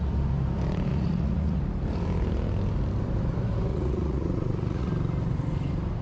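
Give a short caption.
Heavy road traffic passing close by: a steady, unbroken mix of car and bus engines and tyre noise.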